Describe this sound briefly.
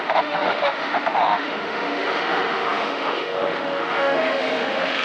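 Light propeller aircraft engines running.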